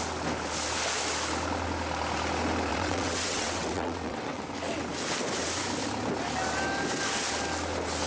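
Boat engine running with a steady low drone that dips briefly about halfway through and then picks up again, under gusts of wind on the microphone and the rush of sea water.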